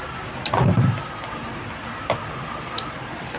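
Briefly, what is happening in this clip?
Plastic ceiling-fan switch housing being handled and knocked about on a workbench.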